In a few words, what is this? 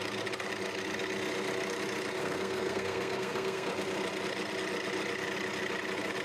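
wood lathe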